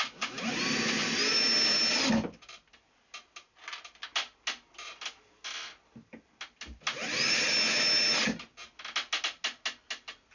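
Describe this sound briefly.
Cordless drill-driver driving screws into a wooden cabinet to fix angle brackets.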